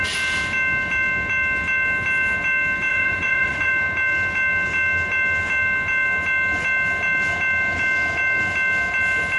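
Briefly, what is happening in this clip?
Freight train of covered hopper cars rolling steadily past, with wheel rumble and noise on the rails.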